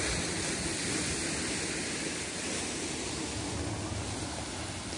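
Sea surf breaking and washing against a rocky shore, a steady rushing sound with wind gusting on the microphone.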